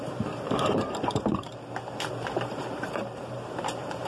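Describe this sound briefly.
Small clicks, taps and rustles of makeup items being handled, coming in short clusters, over a steady low hum.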